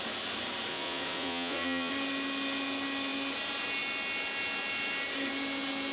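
Inventables X-Carve CNC router's spindle running steadily as a 1/8 inch single-flute upcut bit mills HDPE. A pitched hum rises over the steady machine noise about a second in, drops out a little past the middle, and comes back near the end.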